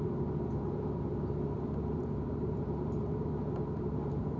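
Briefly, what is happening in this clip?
Cabin noise inside a British Rail Class 180 diesel multiple unit running at speed: the steady drone of its underfloor diesel engines and transmission over the rumble of wheels on rail.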